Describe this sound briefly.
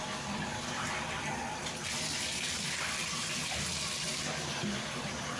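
Water running steadily into a bathtub while a dog is being rinsed.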